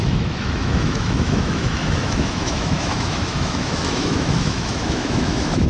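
Strong wind buffeting the microphone, a steady low rumbling flutter, with a hiss of rain beneath it.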